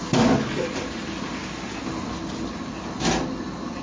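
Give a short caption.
Kitchen clatter: pots, pans and utensils knocking and clinking a dozen or so times.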